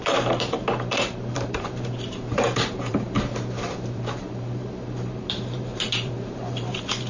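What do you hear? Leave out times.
Large plastic toy building blocks being pressed onto one another and set down: irregular clicks and knocks of hard plastic on plastic, with a few louder sharp snaps among them.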